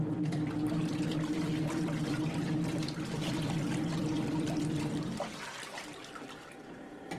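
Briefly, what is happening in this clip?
Kuppet twin-tub portable washer's wash motor driving the pulsator, with water churning and sloshing in the tub.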